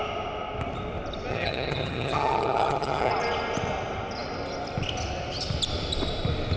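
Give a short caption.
Basketballs bouncing on a hardwood gym floor with many sharp knocks during play, echoing in the hall, under players' untranscribed calls and chatter.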